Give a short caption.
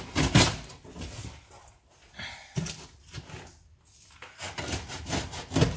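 A taped cardboard box being opened by hand: packing tape scraped and pulled off, and the cardboard rustling and knocking in irregular bursts.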